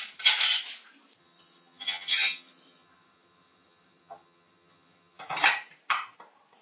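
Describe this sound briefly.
Metal parts of a Homelite chainsaw clinking as they are handled and fitted during reassembly.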